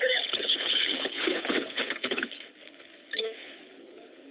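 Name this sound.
radio audio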